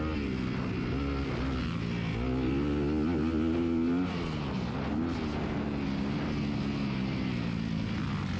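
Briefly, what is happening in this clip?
A 2018 Honda CRF250R's single-cylinder four-stroke engine being ridden on a motocross track. The engine note rises and falls repeatedly as the throttle is opened and shut.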